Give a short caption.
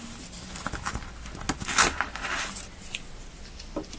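A pocket-knife letter opener's blade slicing through the edge of a brown paper envelope, with crisp crackles and rustles of the paper. The paper gives several clusters of sharp snaps as the blade cuts along it.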